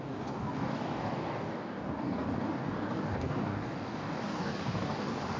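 Steady road traffic noise from a slow queue of cars, vans and a bus on a congested road.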